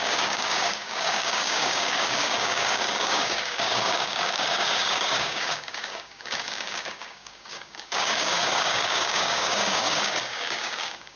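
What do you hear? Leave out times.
Hand-cranked Tom Walther 'Rudy' drum carder turning, its needled card cloth whirring as the drums comb fibre.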